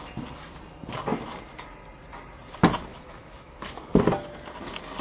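Several irregular knocks and bumps, the loudest about two and a half seconds in and again about a second and a half later, as people and gear brush and bump against metal equipment while moving through a cramped space.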